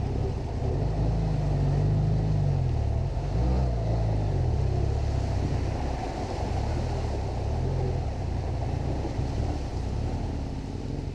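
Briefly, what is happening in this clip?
Twin-cylinder adventure motorcycle engine running as the bike rides through a flooded, muddy dirt track.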